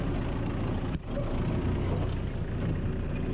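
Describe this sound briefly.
Compact farm tractor's engine running steadily as it drives through tall grass.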